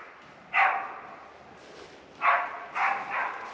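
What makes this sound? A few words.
dog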